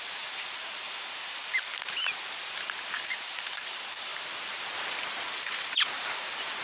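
Osprey tearing at a fish with its beak: faint scattered wet ticks and crackles over a steady hiss, in two short clusters, the louder near the end.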